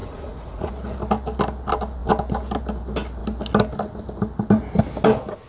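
Small clicks and scratches from handling a wiring plug on an Atwood RV water heater's control board as it is pulled off and pushed back on, with a few sharper clicks near the end.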